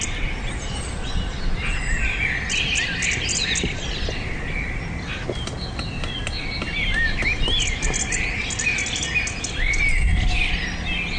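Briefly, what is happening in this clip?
Many small birds chirping and calling continuously, over scattered short knocks and scrapes of a machete blade cutting and whittling a thin bamboo stick.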